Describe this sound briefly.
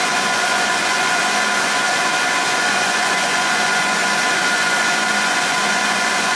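HP ProLiant DL165 G7 rack server's cooling fans running: a steady rushing whir with a high, even whine on top.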